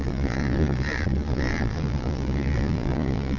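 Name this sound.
francolin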